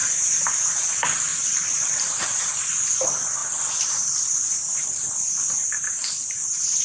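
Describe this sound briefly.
Steady high-pitched drone of insects.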